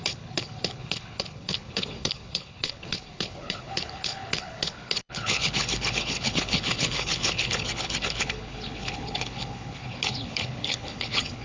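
Knife blade scraping the scales off a whole fish on a wooden chopping block. First come sharp, regular strokes about four a second; after a sudden break about five seconds in, a quieter, faster run of scraping follows.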